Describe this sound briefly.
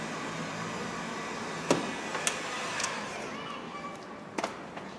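Heat gun blowing steadily on the plastic bumper to soften a small bump so it can be pushed out from behind.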